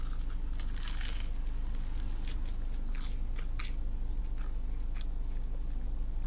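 A person chewing a bite of grilled cheese on toasted sourdough, with faint crunches of the crust at scattered moments, over a steady low hum.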